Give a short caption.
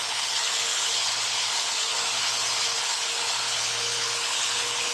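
Electric angle grinder running steadily with a 200-grit resin diamond dry polishing pad, dry-grinding a marble floor.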